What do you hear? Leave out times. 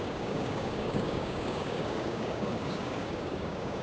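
Rushing water of waves and a motor yacht's wake breaking in choppy inlet water, with wind on the microphone.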